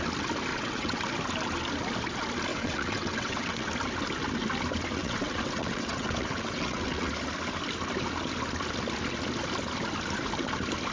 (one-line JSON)
{"title": "göhren, strandpromenade: wasserbecken - the city, the country & me: water basin, trick fountains", "date": "2010-10-02 15:29:00", "description": "drain of a water basin\nthe city, the country & me: october 2, 2010", "latitude": "54.35", "longitude": "13.74", "altitude": "2", "timezone": "Europe/Berlin"}